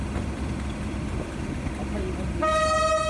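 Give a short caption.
Class 37 diesel locomotive's English Electric V12 engine running steadily under power, heard from the cab window.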